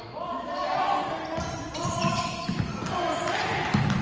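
A basketball being dribbled on a hardwood gym floor, with short bounces roughly twice a second starting about one and a half seconds in.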